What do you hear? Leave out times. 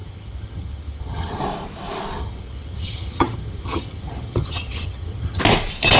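Pencil scratching in short strokes on drawing paper along a plastic set square. A few light clicks follow.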